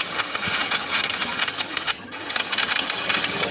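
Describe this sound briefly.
Shielded metal arc (stick) welding with a 6013 electrode running a vertical-up bead on a steel post.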